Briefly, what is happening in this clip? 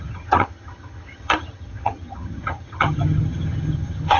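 Wooden spatula knocking and scraping against a frying pan while stirring diced pumpkin and ridge gourd: a string of irregular sharp clicks.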